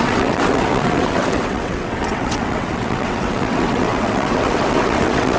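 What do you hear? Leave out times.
Steady ambience of wind and water.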